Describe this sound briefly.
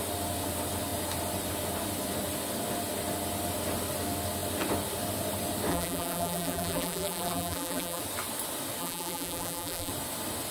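Steady background hiss and low hum.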